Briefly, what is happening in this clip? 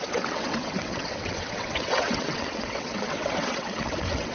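Shallow stream water running and trickling over rock close to the microphone, with a hand held in the current.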